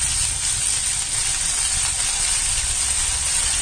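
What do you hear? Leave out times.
Hot coconut oil with tempered mustard seeds sizzling in a steel pan under freshly added shredded red cabbage, a steady hiss of frying.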